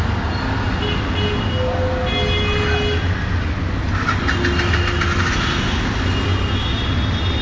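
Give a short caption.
Street traffic of cars and auto-rickshaws: engines running in a steady low rumble.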